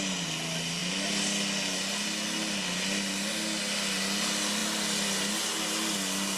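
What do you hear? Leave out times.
The engine of a Minneapolis-Moline G950 light limited super stock pulling tractor runs at high revs under full load, pulling the sled.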